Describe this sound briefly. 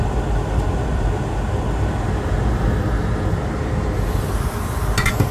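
Steady low rumble of a running fan.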